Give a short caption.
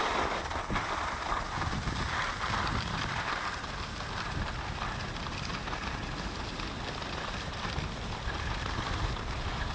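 Skis sliding and scraping over groomed snow, the hiss swelling several times as the skier turns, with wind buffeting the microphone.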